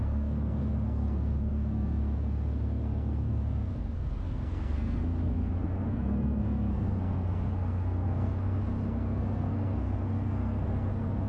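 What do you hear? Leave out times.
Jet ski engine running steadily under way.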